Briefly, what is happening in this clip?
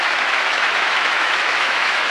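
A church congregation applauding: a long, steady round of clapping.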